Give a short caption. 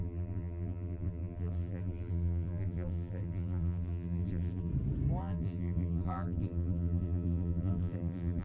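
Steady low drone of a van's engine and road noise heard inside the cab.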